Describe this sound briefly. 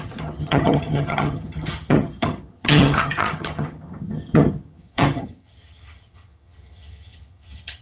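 Knocks and clattering of wooden canoe seat frames and their mounting hardware being worked loose and handled.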